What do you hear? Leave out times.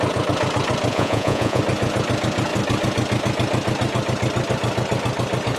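An engine idling steadily with a rapid, even chug, its level stepping up slightly a couple of times.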